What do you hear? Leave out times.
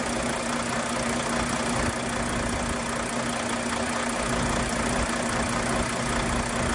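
Volvo six-cylinder diesel engine of a 2017 Volvo VNM truck tractor idling steadily, heard close at the open engine bay.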